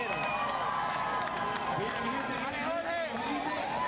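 Crowd of people talking and calling out over one another, with some cheering.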